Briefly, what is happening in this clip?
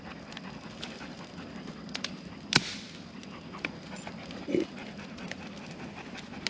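A dog panting, with sharp crackles and pops from a burning stump and brush pile scattered through it.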